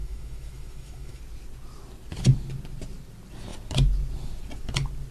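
Stack of baseball cards being flipped through by hand, the card stock sliding and a few sharp taps and snaps as cards come off the pile.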